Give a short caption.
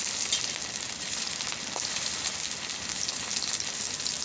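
Food frying in a hot pan: a loud, steady sizzle with many small pops and crackles.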